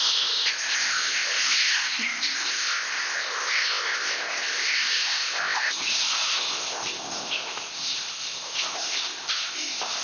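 Water from a wall tap running steadily into a plastic bucket full of water, with irregular splashing as a child moves in it.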